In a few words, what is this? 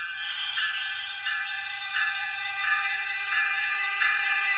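model train sound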